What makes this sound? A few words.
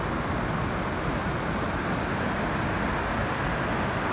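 waterfall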